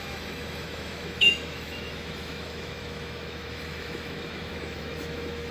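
Steady outdoor hum and hiss of street ambience with a faint held tone, broken once about a second in by a short, high beep.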